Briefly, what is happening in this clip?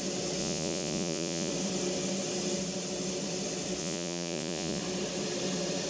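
Darjeeling Himalayan Railway B-class saddle-tank steam locomotive standing with steam up, giving a steady hiss of escaping steam over a low, even hum.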